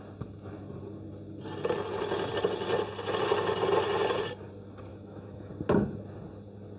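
Electric potter's wheel running with a steady motor hum, while a wooden tool scrapes clay from the spinning wheel head around the funnel's base for about three seconds. A single sharp knock comes a little after.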